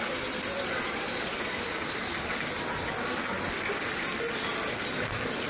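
Oil sizzling steadily in a pan as small tengra fish shallow-fry, with an occasional faint pop.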